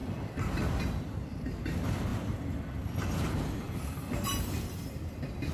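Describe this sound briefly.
Freight train cars rolling past at speed: a steady low rumble of wheels on rail with a regular clickety-clack as the wheels cross rail joints.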